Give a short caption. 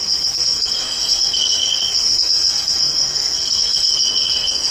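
Crickets trilling steadily and high.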